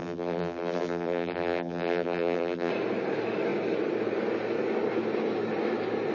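Military transport helicopter flying past, a steady loud rotor and turbine noise with a low rhythmic beat.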